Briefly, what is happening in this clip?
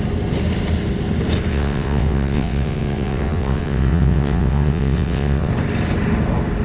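Takeuchi mini excavator's diesel engine running steadily as it digs and swings.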